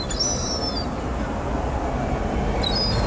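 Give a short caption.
Gulls calling.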